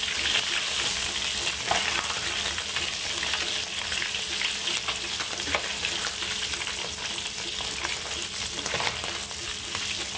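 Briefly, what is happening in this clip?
Salted fish frying in hot oil in a wok: a steady sizzle, with a few short scrapes and clinks of a metal spatula turning the pieces.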